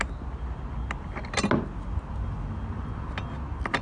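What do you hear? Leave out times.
Small metal clicks and knocks as a rotary mower blade is seated on its spindle and the centre nut is turned on by hand.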